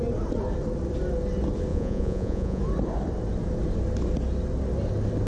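Outdoor ambience by a tennis court: a steady low rumble with faint, distant voices, and a faint steady hum that fades out about halfway through.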